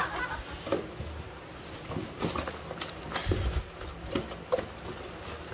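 Cardboard packaging being handled and pulled open: scattered rustles, scrapes and light knocks, with a dull thump about three and a half seconds in.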